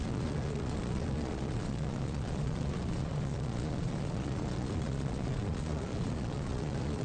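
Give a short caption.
Loud, steady, distorted noise with a few faint held tones beneath it: many video soundtracks layered on top of one another into a single dense wash.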